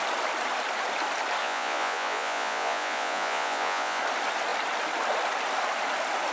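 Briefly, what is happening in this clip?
Steady rushing of running water, like a stream, even and unbroken throughout.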